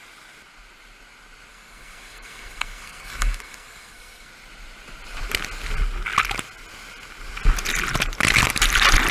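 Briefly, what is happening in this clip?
Kayak running high-water whitewater rapids, with waves breaking over the bow and the camera.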